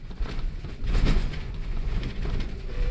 Saundatti road, Bus, Damaged road